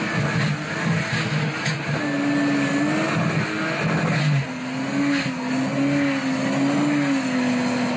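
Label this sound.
car engine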